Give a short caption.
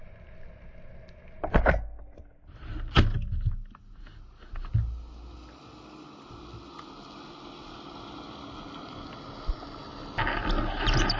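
Underwater sound picked up by a camera on a speargun during a freedive: a steady hiss and faint hum, broken by several sharp knocks.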